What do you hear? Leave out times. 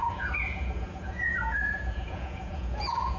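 Several birds calling.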